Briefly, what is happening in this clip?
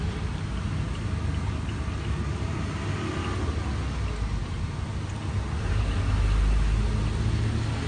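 Road traffic rumbling steadily.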